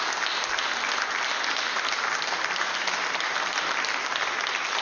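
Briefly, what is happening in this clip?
Concert audience applauding steadily: dense, even hand-clapping.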